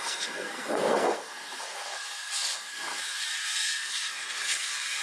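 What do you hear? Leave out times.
NJ Transit ALP-46A electric locomotive and its coaches rolling past.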